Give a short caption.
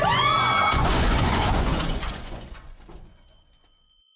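Car crash: tires screeching.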